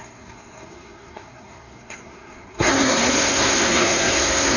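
Hot air balloon's propane burner firing overhead: a sudden loud, steady roar that starts a little under three seconds in and holds.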